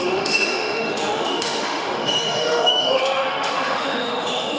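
Rubber pilota ball struck by hand and smacking off the walls and floor of a trinquet during a raspall rally, several sharp hits echoing in the hall, with trainers squeaking on the court floor and spectators' voices.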